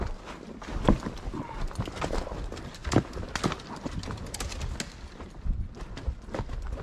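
A ridden horse's hooves stepping through deep dry leaf litter and sticks on a slope, with irregular crunching of leaves and sharp snaps of twigs underfoot.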